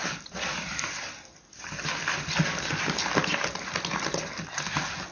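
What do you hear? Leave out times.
A hand squishing and rubbing soft butter into cornstarch in a plastic bowl: a continuous rubbing, squelching noise broken by a few brief pauses.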